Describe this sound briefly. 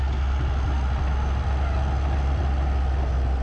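Heavy diesel engine of an earthmoving machine running steadily under load.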